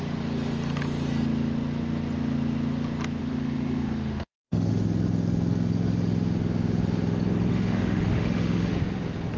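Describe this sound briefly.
Tractor loader backhoe's engine running at a steady idle, with two brief dropouts where the sound cuts out.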